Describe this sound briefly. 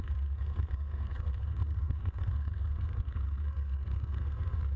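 Steady low wind rumble buffeting a camera microphone mounted on a vehicle descending a paved mountain road, with faint road noise beneath it.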